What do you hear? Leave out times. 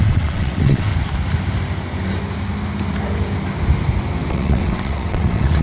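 Footsteps on a paved path with a steady low wind rumble on the microphone.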